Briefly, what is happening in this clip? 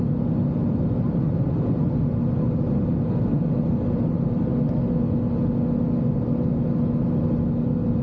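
Steady drone of an airliner in flight heard from inside the cabin: a constant rumble with a few steady hums.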